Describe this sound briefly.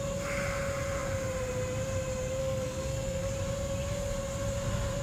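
Brushless motors and propellers of a 5-inch FPV quadcopter (iFlight Xing-E motors) giving a steady whine in flight over a faint hiss.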